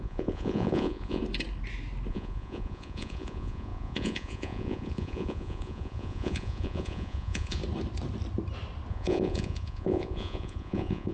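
Small metal clicks and clinks from a screw-on band clamp being handled and fitted to a wooden slingshot fork, with a couple of louder knocks of metal on wood near the end.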